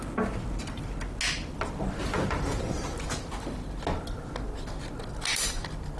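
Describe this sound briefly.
Plastic clicks and knocks from a Ford Focus mk2 instrument cluster's housing as the cover is slotted over its LCD and pressed into place. There are about a dozen separate sharp clicks.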